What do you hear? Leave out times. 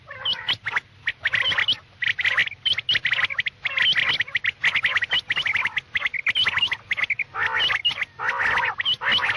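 Quail calling: short notes repeated in quick succession with only brief pauses, from a quail-call recording of the kind played as a lure for quail hunting.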